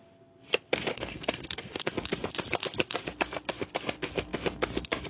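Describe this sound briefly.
Tarot deck being shuffled by hand.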